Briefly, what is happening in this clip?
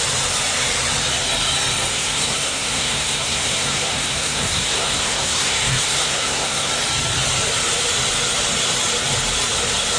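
Dyson Supersonic hair dryer with a comb attachment blowing steadily: an even rush of air while it is combed through hair.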